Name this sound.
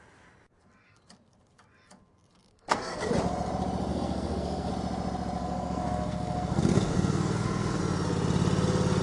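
engine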